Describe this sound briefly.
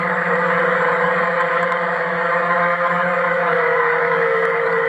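Quadcopter's electric motors and propellers whirring steadily, heard from a camera mounted on the craft, over a rush of air.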